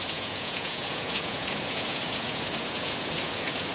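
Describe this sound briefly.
Heavy rain pouring down steadily, a dense hiss with scattered faint ticks of individual drops.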